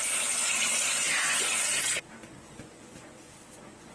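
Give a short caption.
Bathroom sink tap running hard, water splashing into the basin while a face is rinsed by hand after a sheet mask.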